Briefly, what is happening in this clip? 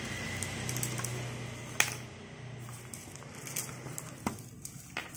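Clear plastic display cases of 1:64 diecast model cars being handled: a few sharp plastic clicks and taps.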